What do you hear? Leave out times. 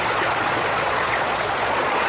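Steady rushing of flowing river water.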